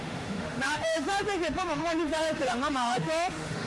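A person talking.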